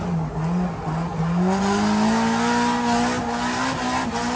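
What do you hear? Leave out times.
Nissan S13's engine heard from inside the cabin while drifting, its revs rising and falling with the throttle, with a few short drops, over a steady rush of tyre noise.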